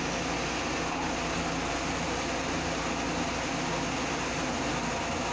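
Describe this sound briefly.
Interior running noise of a Nagoya Municipal Subway Tsurumai Line 3000-series train.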